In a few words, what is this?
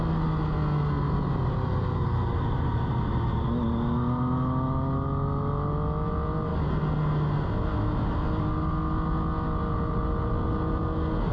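motorcycle engine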